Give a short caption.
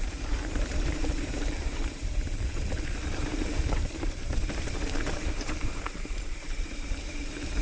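Hardtail mountain bike rolling fast downhill on a dirt and gravel trail: a steady rush of wind buffeting the microphone over the hum of the tyres, with small rattles and clicks from the bike over the rough surface.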